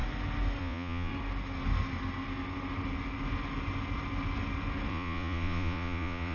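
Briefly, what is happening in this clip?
Yamaha snowmobile engine running steadily at cruising speed, its pitch drifting gently, over a rush of wind on the microphone.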